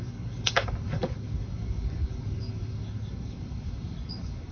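Small scissors snipping succulent stems: two quick snips close together a little over half a second in, then a third about half a second later, over a low steady background rumble.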